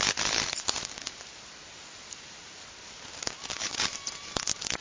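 An axe working a felled sapling lying in dry leaf litter. There are bursts of scraping and rustling in the first second or so, a pause, then a quick run of sharp knocks and scrapes near the end.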